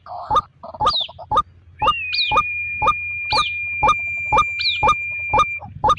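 White-breasted waterhen calling: a regular series of short, sharp, downward-flicking notes, about two a second. A steady high tone is held through the middle for about four seconds.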